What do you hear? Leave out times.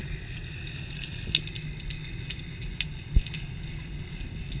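Underwater ambience heard through a camera housing on a rocky reef: a constant crackle of scattered sharp clicks over a low rumble, with a handful of louder knocks.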